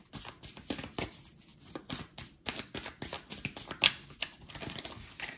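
A deck of oracle cards being shuffled by hand: a quick, irregular run of card flicks and slaps, with one louder snap about three and a half seconds in.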